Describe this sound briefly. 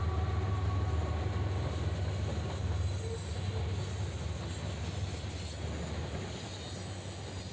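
A CSX ES44AH diesel-electric locomotive passes close.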